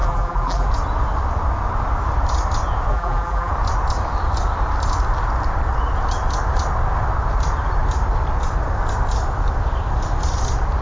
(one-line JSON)
{"title": "Pontop Pike transmitting station, County Durham, UK - Pontop Pike transmitting station", "date": "2016-08-24 20:15:00", "description": "Recording on lane leading to Pontop Pike transmitting station. Facing North into field with cows, farting. Bird in bush opposite and other birds sounds. Recorded at sunset on Sony PCM-M10", "latitude": "54.87", "longitude": "-1.77", "altitude": "297", "timezone": "Europe/London"}